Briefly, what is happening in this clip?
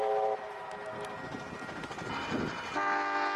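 Steam locomotive chime whistles sounding a series of blasts, each several notes at once.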